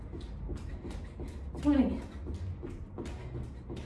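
Sneakers landing on a rug-covered floor in quick alternating high-knee steps, about three footfalls a second, with a woman's voice counting "twenty" about two seconds in.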